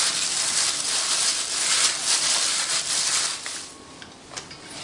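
Disposable plastic glove crinkling and rustling as a hand squeezes and mixes sliced chicken in marinade in a steel bowl; it stops about three and a half seconds in, followed by a light click.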